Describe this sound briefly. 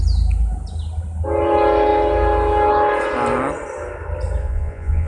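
Approaching diesel locomotive's multi-note air horn sounding two long blasts for the grade crossing.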